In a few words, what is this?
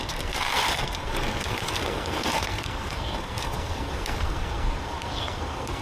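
clicks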